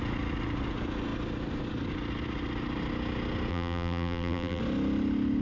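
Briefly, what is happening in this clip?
A motor vehicle engine running steadily.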